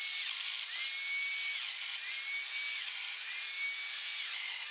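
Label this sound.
domino joiner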